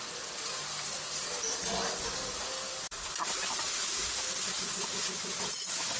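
Noodles being stirred and tossed in a frying pan on the stove: a low steady sizzle with a few light clinks and scrapes of the metal utensil against the pan.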